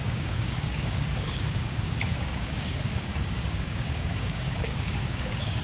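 Open-air riverbank ambience: a steady low rumble like wind on the microphone, with faint short bird chirps here and there and a thin steady high tone.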